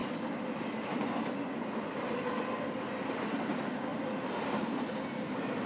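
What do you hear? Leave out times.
BNSF intermodal freight train rolling past: a steady loud rumble of steel wheels on rail.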